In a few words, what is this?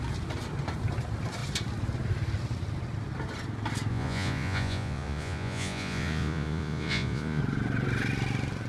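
spatula on wok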